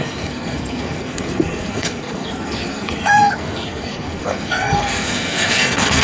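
Domestic cat meowing twice, short calls about two and a half and about four and a half seconds in. A sharp click comes about one and a half seconds in, and near the end a louder rustling noise of about a second is the loudest sound.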